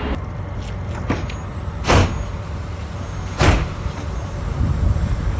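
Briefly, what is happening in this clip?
Passenger train standing at a station platform.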